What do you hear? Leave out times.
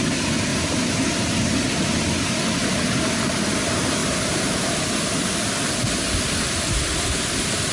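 Waterfall: falling water rushing steadily.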